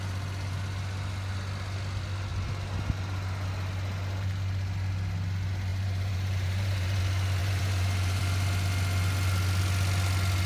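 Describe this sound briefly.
Suzuki Carry kei truck's three-cylinder engine idling steadily with a low, even hum.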